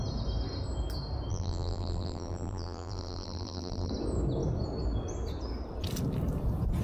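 Small songbirds chirping and singing in the woods: quick, high, stepped notes through most of the stretch, over a steady low rumble. A few sharp knocks come near the end.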